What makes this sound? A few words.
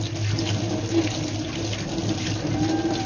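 water tap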